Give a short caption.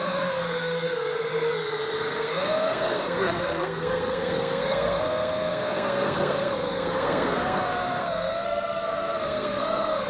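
Brushless motors and propellers of a ZMR250 racing quadcopter (Emax 2204 2300kv motors on a 4S lipo) whining in flight, heard from the quad's own camera. The pitch swings up and down with the throttle, with several sharp dips and climbs over a steady propeller hiss.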